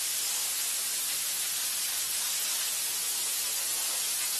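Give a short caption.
Compressed-air blow gun blowing sanding dust off a wooden cabinet door.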